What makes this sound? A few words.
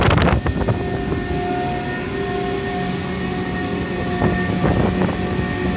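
machinery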